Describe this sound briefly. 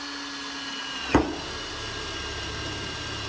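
Makita cordless drill boring a hole through a car's boot lid panel.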